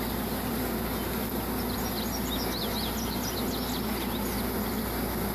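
Honeybee swarm humming steadily as it clusters on the hive. A bird chirps in short quick notes from about two to four seconds in.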